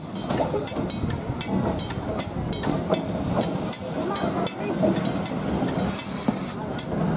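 Chicago streetcar rolling slowly past on its track, its wheels rumbling and clicking over the rail. A short burst of air hiss comes near the end.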